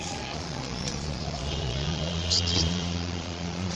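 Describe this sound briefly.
Men's voices talking low over a steady rumble of street traffic.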